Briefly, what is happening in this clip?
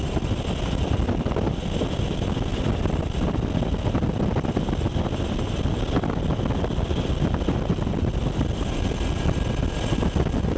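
Black Hawk helicopter in flight, heard from on board: the steady din of its rotors and twin turboshaft engines, with a steady high whine over it.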